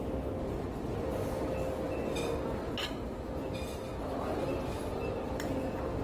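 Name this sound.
cutlery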